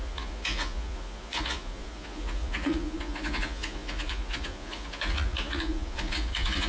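Computer keyboard typing: irregular single keystrokes as text is deleted and retyped in a terminal editor, over a steady low hum.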